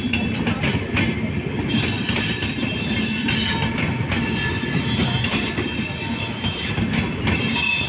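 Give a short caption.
LHB passenger coaches rolling past as the train arrives at a station, their steel wheels screeching shrilly on the rails.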